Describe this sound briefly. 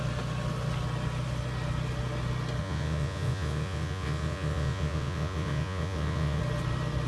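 Kubota DC70 combine harvester's diesel engine running steadily as the tracked machine drives along.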